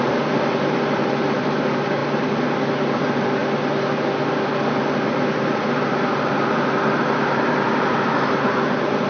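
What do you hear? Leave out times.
A steady mechanical hum with a low drone, unchanging throughout.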